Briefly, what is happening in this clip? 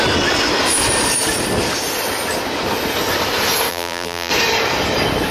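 Union Pacific double-stack container train's cars rolling by: a steady rumble and clatter of wheels on rail, with faint high wheel squeal now and then.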